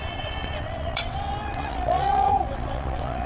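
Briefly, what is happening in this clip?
A fastpitch softball bat hitting a pitched ball.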